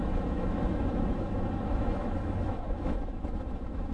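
Triumph Speed Triple 1050's three-cylinder engine with Arrow exhaust, running at a steady cruising speed. Its steady note sits over low wind rush on the microphone.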